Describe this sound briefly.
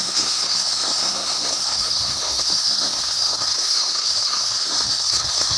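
Chopped green mango pieces sizzling steadily in hot mustard oil in a kadai, an even hiss of frying.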